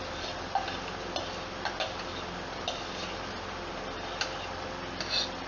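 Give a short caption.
Boiled red amaranth leaves sizzling as they fry in hot oil with sliced garlic and dried red chillies in a non-stick wok, stirred with a spatula.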